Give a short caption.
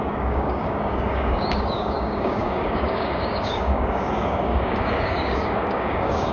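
Outdoor ambience: a steady low rumble and hiss, with a few short bird chirps scattered through.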